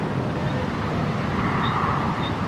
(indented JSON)
{
  "title": "SBG, Serra del Oratori - Mediodía",
  "date": "2011-07-24 12:00:00",
  "description": "Paisaje sonoro en lo alto de la sierra (900m). Sonidos distantes del tráfico y maquinaria agricola conviven con las aves que habitan en la vegetación que se extiende por la ladera.",
  "latitude": "41.98",
  "longitude": "2.18",
  "altitude": "889",
  "timezone": "Europe/Madrid"
}